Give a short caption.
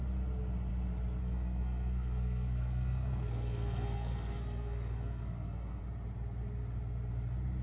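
Case 40XT skid steer loader's 60 hp Cummins diesel engine running steadily as the machine drives and works its bucket.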